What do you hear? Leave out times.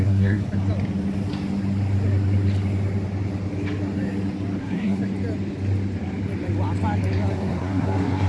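A steady low engine hum, like a vehicle running nearby, with street noise and voices around it.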